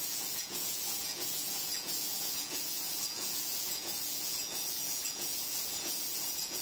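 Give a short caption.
Automatic plastic flatware and napkin packaging machine running steadily: a continuous hiss with a regular, even ticking from its repeating cycle.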